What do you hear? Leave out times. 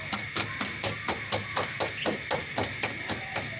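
Roti dough being slapped from palm to palm to flatten it by hand.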